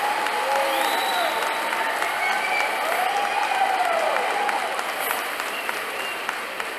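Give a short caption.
A large audience applauding, with a few voices whooping and calling out over the clapping.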